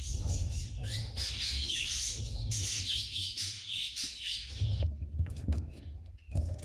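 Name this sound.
budgie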